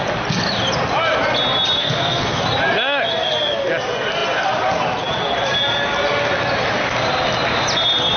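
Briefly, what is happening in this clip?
Busy indoor volleyball hall: a constant babble of players' and spectators' voices from many courts, with volleyballs being hit and bouncing on the court floor. Several short, steady, high whistle blasts, typical of referees' whistles, sound at intervals.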